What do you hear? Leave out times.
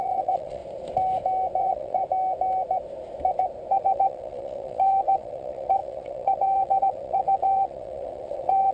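Morse code (CW) being received on a Yaesu FT-817ND transceiver: a single steady-pitched beep keyed in dots and dashes, over a continuous narrow band of static hiss shaped by the radio's CW filter.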